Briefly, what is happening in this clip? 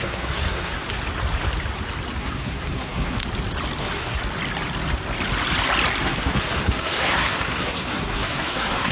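Shallow water splashing as a large dog runs through the shallows.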